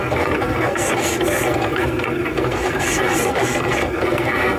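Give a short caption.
Cricut cutting machine running as it cuts a printed design out of an iron-on transfer sheet. There is a steady motor hum, with short high whirs recurring in quick groups of two or three as the blade carriage and rollers move.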